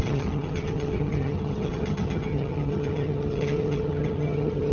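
Interior of a SEPTA city bus on the move: steady low engine and road rumble with a steady drivetrain whine that edges up in pitch in the second half, and light cabin rattles.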